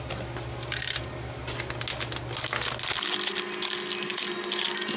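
Clear plastic wrap on a rolled model-railroad grass mat being slit with a utility knife and torn off: crinkling and crackling in a run of short, irregular bursts from about a second in, the loudest near the end.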